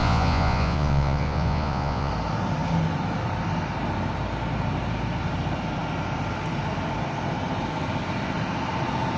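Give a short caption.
Rear-loader garbage truck's engine running while the hydraulic packer cycles on cardboard boxes, with a steady whine throughout. The engine swells up under load a few times.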